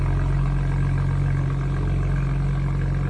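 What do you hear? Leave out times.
BMW M340i's 3.0-litre turbocharged inline-six (B58) just after a cold start.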